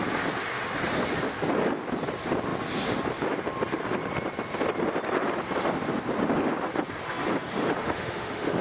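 Narrow-gauge diesel-hydraulic sugar cane locomotive running past with a train of empty cane bins, the wheels and bins clattering on the rails, with wind buffeting the microphone.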